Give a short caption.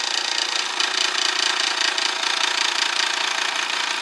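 Benchtop scroll saw running, its reciprocating blade cutting through a wooden board in a steady, loud buzz.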